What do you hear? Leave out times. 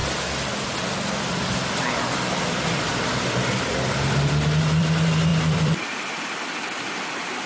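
A dump truck's engine running as it drives through fast floodwater.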